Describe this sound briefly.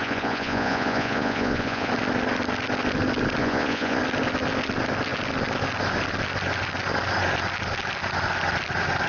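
Motorcycle cruising at freeway speed: a steady rush of wind over the helmet-free action camera's microphone with the bike's engine hum underneath, its tone fading in and out.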